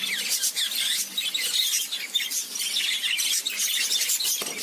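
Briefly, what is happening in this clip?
Budgerigars chattering: a steady stream of quick, high chirps and warbles.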